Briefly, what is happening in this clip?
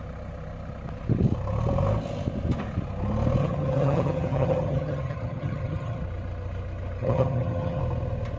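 JCB backhoe loader's diesel engine running steadily as its front loader bucket pushes sandy earth.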